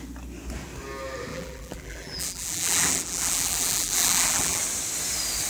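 A hand rubbing across the terry-cloth top of a waterproof mattress protector: a steady brushing hiss that starts about two and a half seconds in.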